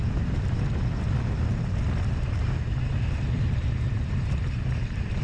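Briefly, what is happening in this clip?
Steady wind buffeting on the microphone of a camera riding on a mountain bike, with the rumble of the bike on a rough trail and a few knocks from bumps.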